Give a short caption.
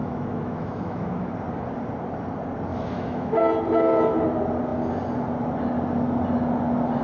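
Locomotive air horn sounding the grade-crossing signal as a train approaches.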